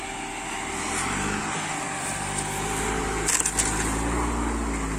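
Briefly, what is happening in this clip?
Ford Ka's engine running under load on a steep dirt climb.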